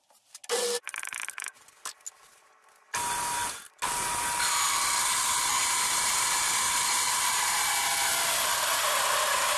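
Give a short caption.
Metal lathe running with a steady whine while center-drilling a workpiece.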